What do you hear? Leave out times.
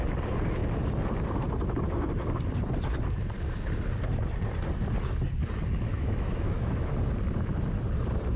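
Wind buffeting the microphone of a mountain bike speeding downhill, mixed with the tyres rumbling over loose, rocky dirt and occasional sharp knocks and rattles from the bike.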